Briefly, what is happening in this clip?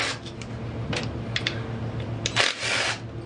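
Cordless power driver spinning out the bolts of a Polaris engine's recoil starter cover in three short bursts, with a few light metallic clicks between them, over a steady low hum.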